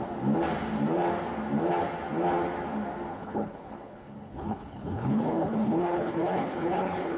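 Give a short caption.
Mercedes-AMG C 43's twin-turbo V6 being revved while parked, heard from inside the cabin: repeated throttle blips, the engine pitch rising and falling back with each.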